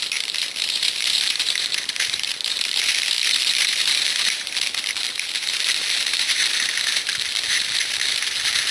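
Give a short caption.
Ice skate blades gliding and scraping over natural lake ice, with a dense crackle.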